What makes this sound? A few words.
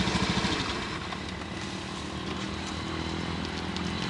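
engine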